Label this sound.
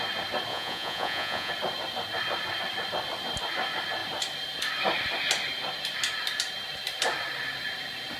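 model locomotive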